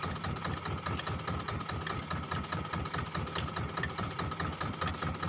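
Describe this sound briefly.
A wooden fishing boat's inboard engine idling: a steady, evenly pulsing chug that never changes pace.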